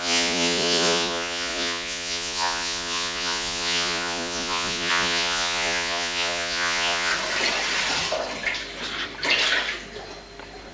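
Kitchen tap running into a sink as eggs are rinsed under it. The water comes on just after the start and is shut off near the end, with a short last gush before it stops.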